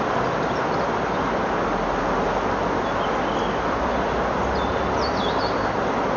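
River water rushing steadily around a wading angler, with a few faint, short bird chirps over it.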